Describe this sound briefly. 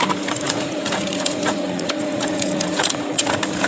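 Plastic jars and spools of fishing line clattering and knocking as a hand rummages through a pile of them, in quick irregular clicks, with a steady low hum underneath.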